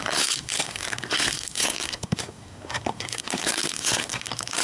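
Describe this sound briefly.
A taped paper squishy stuffed with crumpled plastic-bag pieces, squeezed again and again in the hand: irregular crinkling and crackling of the taped paper and the plastic inside.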